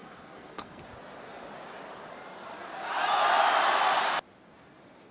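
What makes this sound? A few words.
badminton rally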